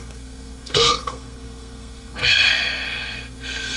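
A man belching beer burps: one short, loud burp about a second in, then a longer, drawn-out burp that fades, and a fainter one near the end.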